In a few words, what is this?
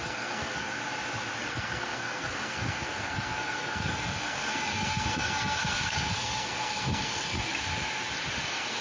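espresso machine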